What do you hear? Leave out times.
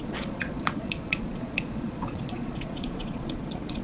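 Wire whisk clinking and scraping against a glass mixing bowl as runny chocolate batter is stirred.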